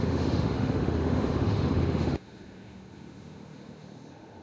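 Loud, steady road traffic noise with a low rumble, which cuts off abruptly a little over two seconds in, leaving a much quieter background hum.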